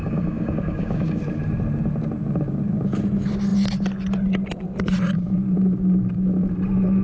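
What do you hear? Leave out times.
Trike's motor humming steadily while riding along, its pitch wavering only slightly.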